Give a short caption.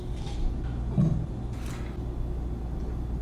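Light handling sounds.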